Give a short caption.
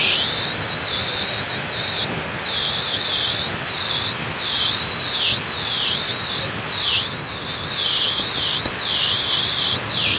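Waterfall cascades rushing over rock.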